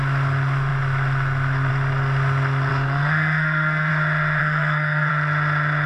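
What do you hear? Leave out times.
Brushless electric motor and propeller of a radio-controlled plane, heard close up from underneath the plane.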